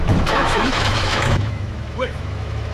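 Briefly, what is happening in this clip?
Audi 80 sedan's engine running.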